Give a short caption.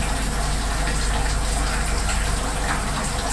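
Water running steadily, a continuous rush, with faint clicks of kitchen work.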